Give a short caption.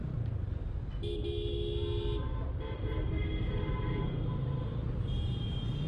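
Vehicle horns honking in road traffic over the low, steady rumble of a motorcycle being ridden.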